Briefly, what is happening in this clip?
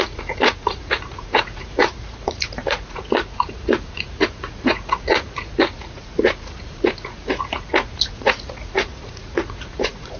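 Close-miked chewing of raw spoon worm sashimi.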